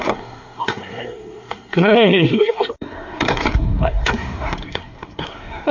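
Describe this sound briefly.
A stunt scooter on concrete and a portable wooden kick ramp: a handful of sharp clacks and knocks from the deck and wheels hitting the ramp and ground.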